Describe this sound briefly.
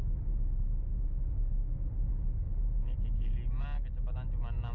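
Cabin noise of a Suzuki Karimun Wagon R cruising on a highway: a steady, loud low rumble of engine and road noise, with a voice heard off and on over it.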